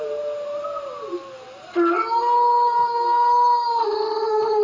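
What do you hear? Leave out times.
Recorded wolf howls played back on a computer: several overlapping rising, wavering howls.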